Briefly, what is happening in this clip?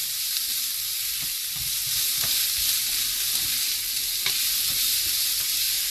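Chopped vegetables sizzling in hot oil in a frying pan while a spatula stirs and scrapes them, with light clicks against the pan.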